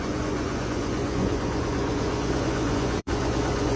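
Passenger boat's engine running steadily with a low hum, heard on board. The sound cuts out for a split second about three seconds in.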